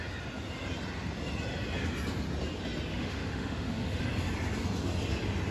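A freight train's double-stack intermodal well cars rolling past, a steady rumble of steel wheels on rail that grows slightly louder toward the end.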